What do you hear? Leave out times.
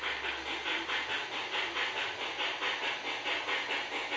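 Model Nickel Plate Road 765 Berkshire steam locomotive's sound system chuffing steadily with a hissing exhaust beat, over a low rumble of the model train running on the track.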